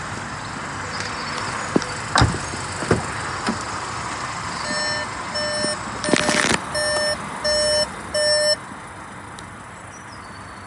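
A few knocks and thumps, the loudest about two seconds in, then a Skoda's in-car warning chime beeping in an even string of about half a dozen beeps, with a loud double thump among them; the chime stops about eight and a half seconds in.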